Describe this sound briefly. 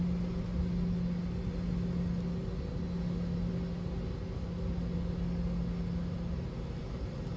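Cabin sound of a Boeing 717-200 taxiing: the steady drone of its Rolls-Royce BR715 turbofans at taxi power over a low rumble.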